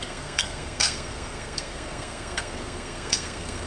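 Fork seal driver on a dirt bike fork tube, tapping a new oil seal down into the fork leg: a few light, irregular clicks, then a louder knock near the end.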